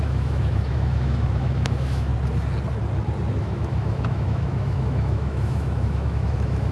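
Steady low drone of a river tour boat's engine, with wind buffeting the microphone on the open deck.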